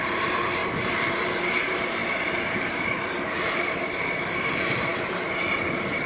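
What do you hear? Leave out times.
Steady drone of ship engines from the passing LPG tanker and the tug beside it.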